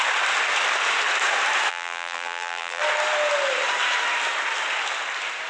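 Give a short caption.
Audience applauding, with a few short calls from the crowd.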